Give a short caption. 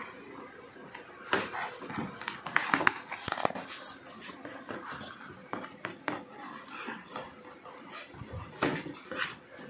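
Cardboard carton being opened by hand: flaps and taped cardboard scraping and rustling, with scattered knocks and sharp ticks.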